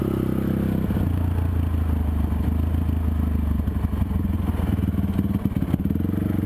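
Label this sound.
ATV engine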